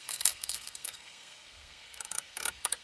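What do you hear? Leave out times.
Steel tongs clinking against small blued steel wrench parts and a glass dish as the parts are lifted out and set down. The clinks are light and sharp, coming in several short clusters.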